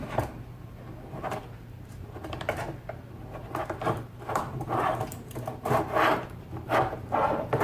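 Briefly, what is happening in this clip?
Handling noise from a 3D-printed rock-crawler chassis with coil-over shocks.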